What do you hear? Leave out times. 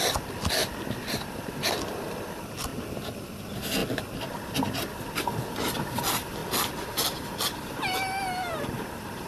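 Kitten mewing.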